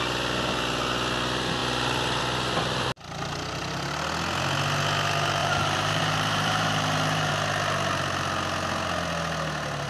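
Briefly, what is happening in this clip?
Tractor engine labouring hard as it pulls a heavily loaded sugarcane trolley, revving up in pitch and holding high.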